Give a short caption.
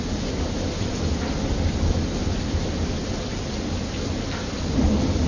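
Steady rain falling during a thunderstorm, with rolling thunder.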